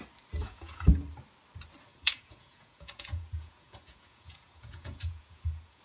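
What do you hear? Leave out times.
Bengal cat pawing at cupboard doors to open them: claws scratching and tapping on the doors, and the doors knocking and rattling against their frames in irregular clicks and knocks.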